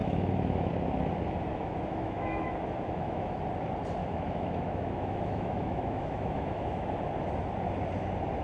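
Steady low rumble of city traffic far below, with a short vehicle horn toot just before two and a half seconds in.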